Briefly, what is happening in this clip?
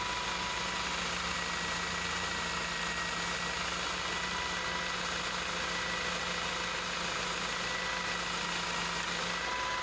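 Tow truck's engine running steadily during a winch pull.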